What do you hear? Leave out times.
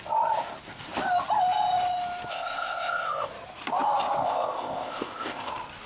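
Dogs tearing at a cardboard mailing box, with scattered short ripping and scuffing noises.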